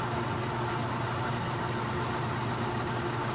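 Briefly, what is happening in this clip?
Metal lathe running steadily while turning a bushing from 660 bearing bronze: an even machine hum holding a few fixed tones.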